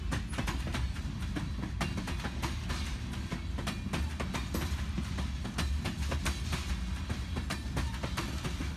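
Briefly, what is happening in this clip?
Freight train's covered hopper cars rolling past close by: a steady low rumble of steel wheels on the rails, with a continuous stream of clicks and clacks from the wheels on the track.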